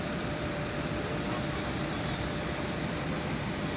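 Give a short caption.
Steady machinery noise with a constant hum, unchanging throughout.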